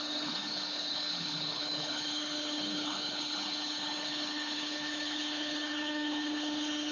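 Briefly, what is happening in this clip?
1325 CNC router's spindle running with a steady high whine while its router bit cuts through a clear acrylic sheet. The cutting hiss over it changes a few times as the bit moves along its path.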